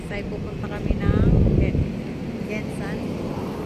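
Road traffic rumbling, louder for about a second midway as a vehicle passes, with short high-pitched voices calling out over it.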